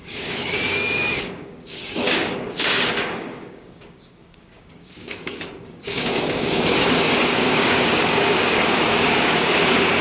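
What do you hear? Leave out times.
Cordless drill running in several short bursts.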